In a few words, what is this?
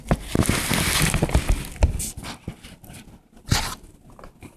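mantis eating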